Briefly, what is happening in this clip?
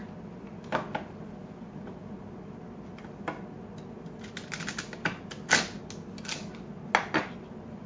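Scattered light clicks and knocks of kitchen handling: utensils and cut vegetables being moved about.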